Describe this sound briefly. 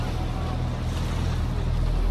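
Tour boat's engine running with a steady low drone, under a wash of wind and water noise.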